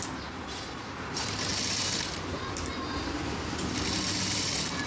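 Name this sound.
sewing machine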